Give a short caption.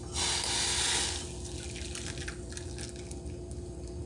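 Hot tamarind water poured from a stainless steel saucepan through a fine-mesh strainer into a glass bowl.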